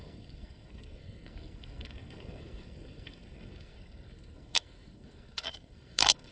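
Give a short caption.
Mountain bike rolling fast down a rocky dirt singletrack, heard from an action camera on the bike: a steady rumble of tyres on gravel and wind.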